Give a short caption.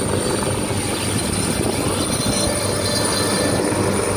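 AgustaWestland AW139 twin-turbine helicopter at full power, lifting off and climbing away: steady rotor noise with a constant high turbine whine over it.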